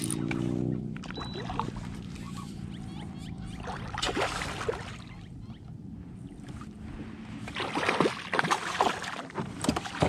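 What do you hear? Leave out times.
A bass being fought on light spinning tackle from a kayak.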